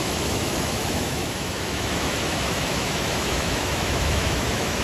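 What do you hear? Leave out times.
Seasonal spillway waterfalls pouring and cascading over sandstone ledges.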